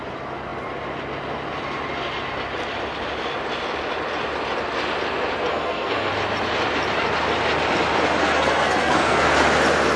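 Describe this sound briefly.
Diesel-powered rail maintenance machines of a tie gang running along the track past the listener, one after another. The first one's engine builds to a peak and cuts off suddenly.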